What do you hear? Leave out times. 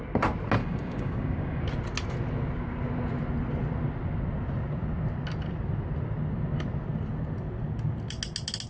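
Piston ring compressor's ratchet being tightened with its key around a piston.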